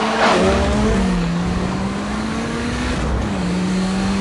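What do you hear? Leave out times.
Several small sports cars' engines revving hard at speed, the pitch climbing and dropping back again and again with gear changes, with cars sweeping past close by several times.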